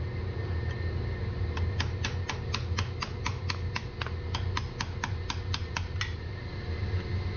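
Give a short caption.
Sharp metal-on-metal tapping: a steel screwdriver being struck to work loose a circulating pump from its piping.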